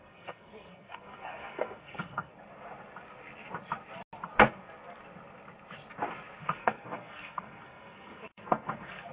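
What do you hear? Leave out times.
Sewer inspection camera being pushed along a concrete sewer pipe: irregular clicks, knocks and rattles from the push cable and camera head, over a steady low hiss.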